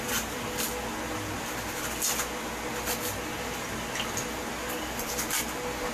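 Small knife cutting and scraping the peel off green bananas, giving soft wet squishes and a few sharp clicks, over a faint steady hum.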